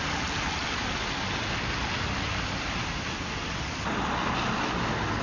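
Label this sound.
siren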